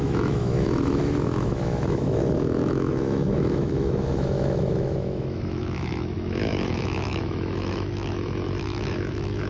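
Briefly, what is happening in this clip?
Kawasaki KLX110 pit bike with a 143 cc big bore kit, its single-cylinder four-stroke engine running under throttle as it rides, heard from on the bike.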